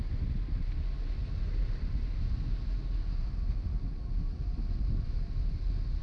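Wind buffeting the microphone of a wing-mounted camera on a hang glider in flight at about 20 mph airspeed: a loud, steady, fluttering low rumble.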